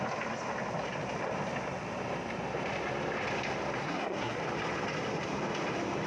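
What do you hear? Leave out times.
JCB backhoe loader's diesel engine working under load while its front bucket pushes through a pile of river stones, the stones clattering and grinding against each other and the steel bucket.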